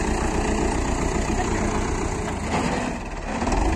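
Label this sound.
tractor engine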